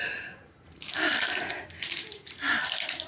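Water sloshing in an inflatable cold-plunge tub and running over its side as a person sinks into the icy water. There are three loud rushing bursts in the second half.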